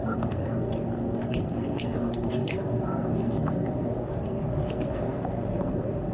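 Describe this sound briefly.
Pomeranian puppy chewing and licking a small treat: faint, irregular little clicks and crunches.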